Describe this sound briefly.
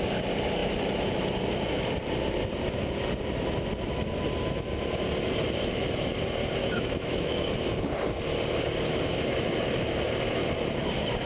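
Go-kart engine running hard, heard from on board the kart, its note rising and falling as the throttle is worked through the corners.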